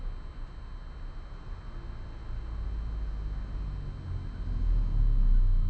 Via Bellosguardo, Trieste, Italy - mashines time
9 September, 00:19